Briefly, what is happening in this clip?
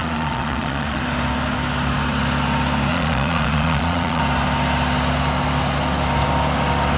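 John Deere farm tractor's diesel engine running steadily under load as it pulls a no-till corn planter, a steady high whine over the engine hum.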